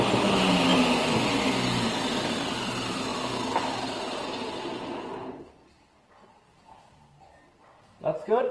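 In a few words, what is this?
power tool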